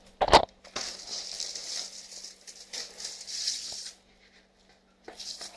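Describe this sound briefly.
Sticker sheets in clear plastic wrap being handled and turned over, the plastic rustling and crinkling in two stretches.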